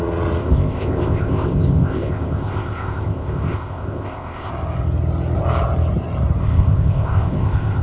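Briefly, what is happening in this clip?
Cessna 182 Skylane's six-cylinder piston engine and propeller at takeoff power as the plane lifts off and climbs away.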